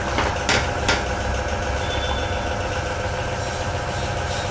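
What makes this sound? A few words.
machine hum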